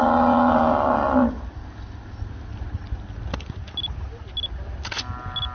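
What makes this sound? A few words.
cow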